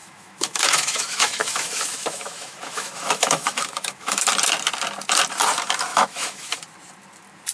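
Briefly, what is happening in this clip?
A sheet of paper being handled on a desk.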